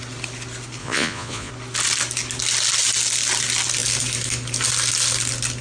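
An MRE fruit pouch of foil-laminate packaging crinkling and rustling as it is handled and torn open, for about four seconds from one and a half seconds in, after a single tap about half a second in.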